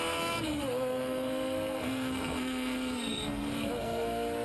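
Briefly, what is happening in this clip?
1970 Chevron B17's 1000cc four-cylinder Formula 3 "screamer" engine at high revs, heard onboard.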